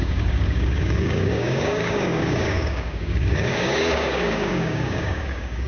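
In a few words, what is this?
car exhaust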